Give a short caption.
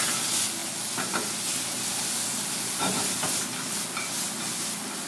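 Butter and sliced vegetables sizzling in a cast-iron wok over a gas flame as they are stirred.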